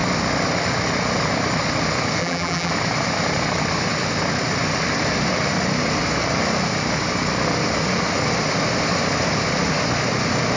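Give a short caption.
B-17 bomber's four Wright R-1820 Cyclone radial engines running together at a steady, loud idle, just after startup.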